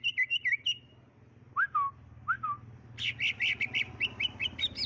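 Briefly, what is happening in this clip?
A caged male cucak ijo (green leafbird) singing loudly in bursts.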